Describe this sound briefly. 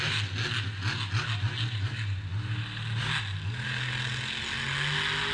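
Race car engine running, heard from inside the stripped-out car.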